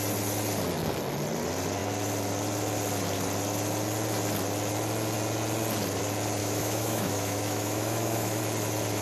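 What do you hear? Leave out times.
Stihl FS90 string trimmer's small 4-MIX four-stroke engine running at high speed while its line cuts grass.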